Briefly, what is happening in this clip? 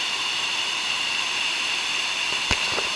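Steady rushing noise of the Iguaçu Falls, a dense hiss of cascading water.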